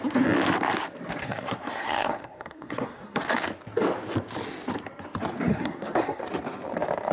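Wrapped baseball card packs being lifted out of a cardboard hobby box and stacked, with irregular rustling, crinkling and small knocks of the cardboard box being handled.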